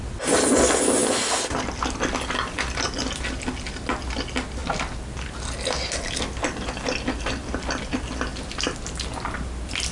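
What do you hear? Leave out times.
Close-miked eating sounds: wet chewing and smacking of saucy jjajangmyeon noodles, with many small wet clicks.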